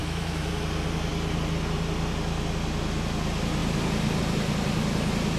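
Dometic rooftop air conditioner (heat pump) running on cooling: a steady fan-and-compressor hum that grows a little louder toward the middle.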